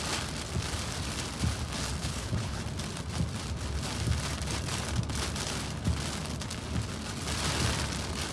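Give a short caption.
Rain on a moving car with tyre noise on the wet road: an even hiss over a low road rumble, the hiss swelling and easing a few times.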